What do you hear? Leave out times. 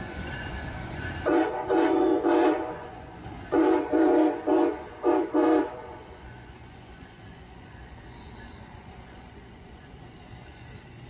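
Train air horn sounding.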